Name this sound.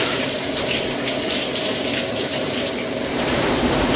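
shower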